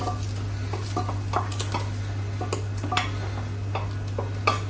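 A wooden spoon knocking and scraping against a stainless-steel pressure-cooker inner pot while browned bacon lardons are emptied out of it: scattered light knocks and clicks over a steady low hum.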